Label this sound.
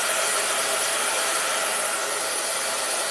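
hair dryer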